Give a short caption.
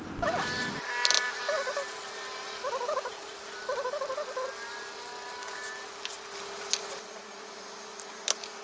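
A faint steady whine with scattered light clicks and short warbling chirps.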